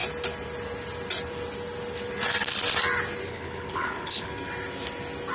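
Stick (arc) welder tack-welding a steel flat-bar bracket: short crackling arc strikes, the longest lasting about half a second near the middle, over a faint steady hum.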